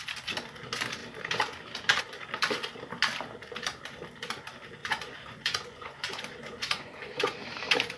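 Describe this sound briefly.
Sugar glider running in a plastic exercise wheel: the quick clicking and clattering of its feet on the wheel and the wheel turning.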